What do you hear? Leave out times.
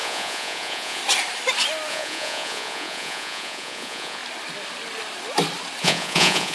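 Outdoor swimming pool ambience of chatter and water.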